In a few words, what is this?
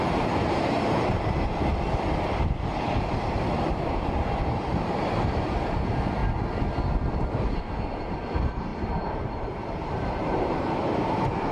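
jet engine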